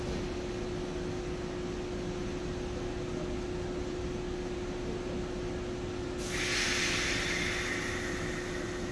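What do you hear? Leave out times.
Former Keikyu 1000-type electric train standing at the platform, its equipment giving a steady hum with one constant tone.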